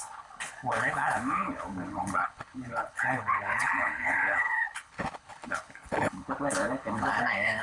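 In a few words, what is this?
rooster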